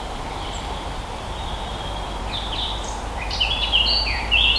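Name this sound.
bird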